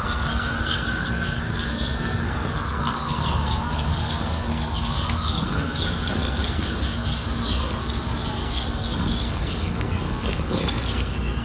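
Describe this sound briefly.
A cat purring as a steady low rumble while it is stroked.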